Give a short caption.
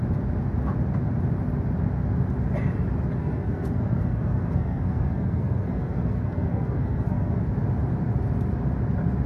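Steady low rumble inside an Airbus A380 cabin as it taxis: engine and rolling noise heard through the fuselage, with a few faint clicks.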